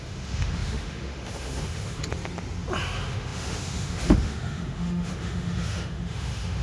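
Camera handling and movement noise over a steady low workshop hum, with a single sharp knock about four seconds in.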